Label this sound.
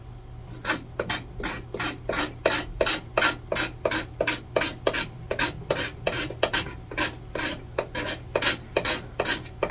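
knife scraping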